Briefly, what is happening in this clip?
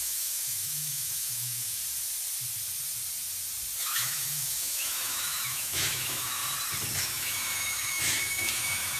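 Tire-shop air-tool noise during a wheel change: a steady hiss of compressed air under a low rumble.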